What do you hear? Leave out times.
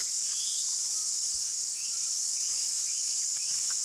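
Steady high-pitched chorus of cicadas.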